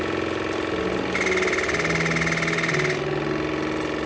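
Waterpik countertop water flosser running, its pump buzzing in rapid, even pulses. It gets louder and hissier for about two seconds in the middle.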